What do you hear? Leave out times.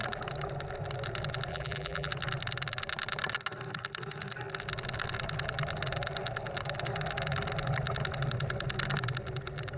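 A golf car's engine running under load as it pushes snow with a front-mounted plow blade.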